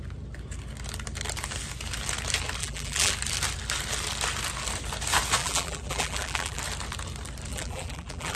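Clear plastic bag crinkling as it is handled, a run of rustles that is loudest about three and five and a half seconds in.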